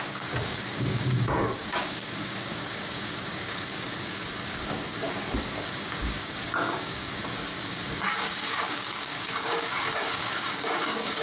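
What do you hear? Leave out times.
Onions and vegetables sizzling in oil in a pan while being stirred, with the utensil clicking and scraping against the pan.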